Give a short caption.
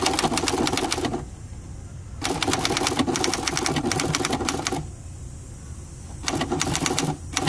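1964 Hermes Ambassador manual typewriter being typed on.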